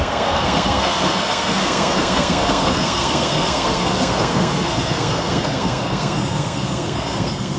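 Two coupled Class 156 diesel multiple units passing close by, their underfloor diesel engines and wheels running over the rails in a continuous rumble that eases slightly as they move away.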